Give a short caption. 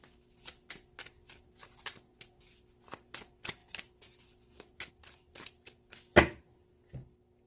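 Tarot cards being shuffled by hand: a quick run of light card slaps and flicks.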